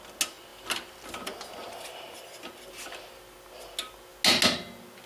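Torque wrench on a rear wheel hub bolt: a few light clicks, then a sharp double metallic click about four and a half seconds in, the click of the wrench reaching its set torque on the last hub bolt.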